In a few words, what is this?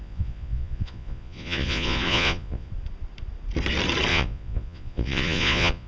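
fiberglass scraping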